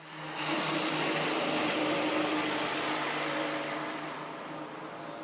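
Road traffic: a motor vehicle passing, a steady engine hum under a wide rush of tyre and road noise. It fades in at the start and slowly dies away.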